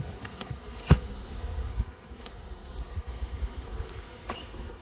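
Honeybees buzzing in flight around a hive that has just been stocked with a package of bees, the colony still unsettled. A couple of short knocks sound near the start and about a second in.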